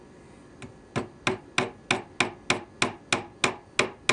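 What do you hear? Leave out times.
Small hammer tapping a brad down through a model railroad ground throw into cork roadbed.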